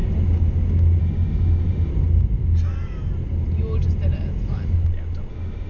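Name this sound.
car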